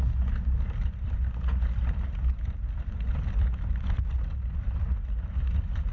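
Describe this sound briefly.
Off-road vehicle driving slowly over a rocky dirt trail: a steady low engine and drivetrain rumble, with frequent small knocks and rattles from the rough ground.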